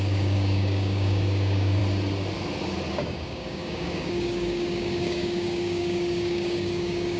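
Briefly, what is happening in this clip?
Hydraulic press machinery running with a steady hum and hiss and a held tone.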